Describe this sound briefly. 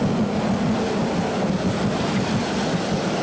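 Train carriages rolling past close by: a loud, steady rumble of steel wheels on the rails.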